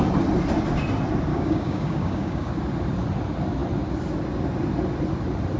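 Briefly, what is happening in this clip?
A train running on rails: a steady rumble with scattered wheel clicks and rattles.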